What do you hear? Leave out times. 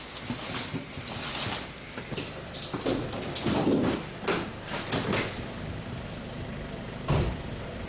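Scattered knocks, clatter and rustling as gear is handled and doors are opened and shut.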